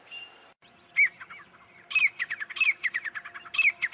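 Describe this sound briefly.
Grey francolins calling: loud, shrill notes repeated rapidly in long runs, each note dropping slightly in pitch.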